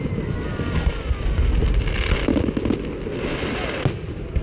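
Fireworks exploding: a run of sharp bangs and crackling bursts, several close together in the middle and more near the end, over a steady low rumble.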